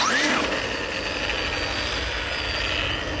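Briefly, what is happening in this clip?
MCD W5 RC car driven by a brushless TP Power TP5860 motor, running flat out toward the camera with a high motor whine rising in pitch.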